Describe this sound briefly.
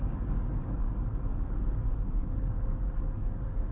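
Car driving on the road, a steady low rumble of tyres and engine.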